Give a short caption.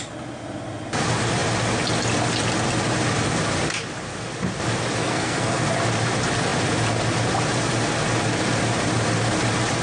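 A few light clicks of a rice paddle against an aluminium rice pot.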